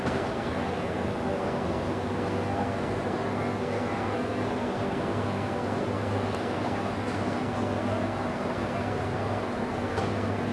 Balcony, Room, Holiday Inn Imperiale, Via Paolo e Francesca, Rimini RN, Italy - Morning sounds of Via Pabolo e Francesca
Helicopter buzzing the beach, lots of mopeds and people sounds.